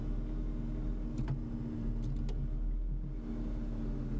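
John Deere 4630's six-cylinder turbo diesel running steadily under load while pulling a chisel plow, heard from inside the cab. A few sharp clicks come about a third and halfway through.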